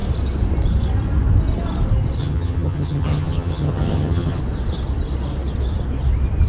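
Small birds chirping repeatedly over a steady low rumble.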